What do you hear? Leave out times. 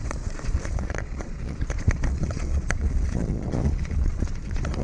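Ride noise of a mountain bike descending a dirt singletrack: a steady low rumble of wind buffeting the camera microphone, with frequent clicks and rattles from the bike jolting over the rough trail.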